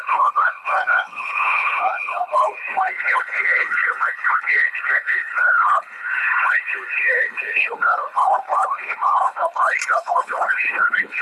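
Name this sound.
radio transceiver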